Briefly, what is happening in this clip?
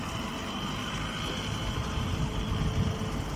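Steady running hum of a chopped-straw baling machine at work, its motor and conveyor going.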